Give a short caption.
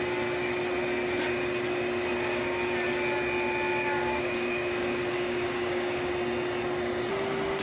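A vacuum motor running steadily with a constant whine.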